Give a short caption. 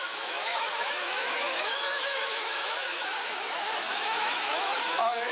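Several 1/8-scale nitro off-road RC buggies' small two-stroke glow engines racing, their high-pitched whine rising and falling as the cars accelerate and brake through the corners.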